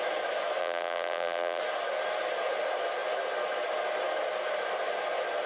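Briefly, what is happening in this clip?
Sieg SC3 mini-lathe running with a steady motor whine while a tool takes light cuts, about ten thou at a time, off a quarter-inch mild steel rod.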